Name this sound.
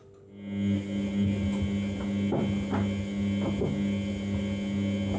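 washing machine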